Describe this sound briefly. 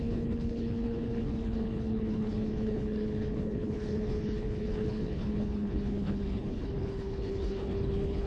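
Suzuki GSX-R1000's inline-four engine running at a steady cruise.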